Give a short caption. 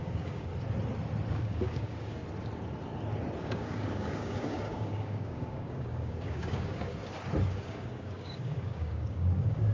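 Twin Suzuki outboard motors running under throttle. Their low drone shifts in strength several times as the throttles are worked, over rushing water and wind, with a few sharp knocks.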